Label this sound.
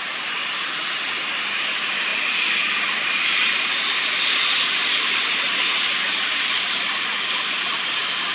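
ambience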